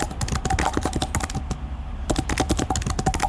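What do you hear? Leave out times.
Typing on a computer keyboard: quick, irregular runs of key clicks broken by short pauses.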